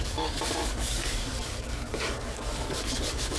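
Hands rubbing and brushing over paper and cardstock, pressing a decorative paper panel flat onto a black cardstock page, in a series of short irregular strokes.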